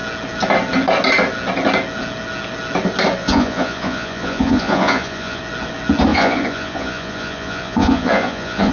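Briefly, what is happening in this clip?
A wrench working a brass ball valve onto a threaded brass pipe fitting.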